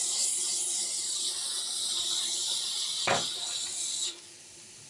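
Hot air rework station blowing a steady hiss. A sharp click comes about three seconds in, and the airflow cuts off suddenly about a second later.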